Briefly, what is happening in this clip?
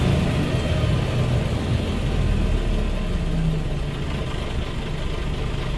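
Loud 260 hp Scania DSC 911 diesel engine of an articulated Scania OmniCity city bus, heard from inside the rear of the bus while driving.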